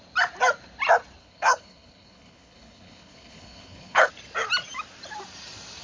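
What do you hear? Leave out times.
Puppies barking.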